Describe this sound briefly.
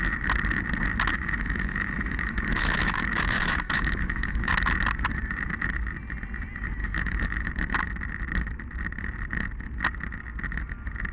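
Wind buffeting the microphone over the rumble and rattle of a bike riding over a rough, stony dirt track, with frequent sharp knocks and a steady high whine.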